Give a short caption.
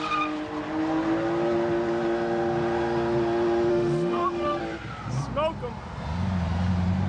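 Drift cars' engines revving hard and tyres squealing as the cars slide around the course.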